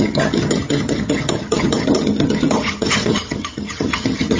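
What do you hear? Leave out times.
Metal fork beating a thick, creamy mixture of fromage frais and egg in a ceramic bowl: quick, continuous strokes scraping and clinking against the bowl, with brief pauses a few times. It is being mixed until smooth like mayonnaise.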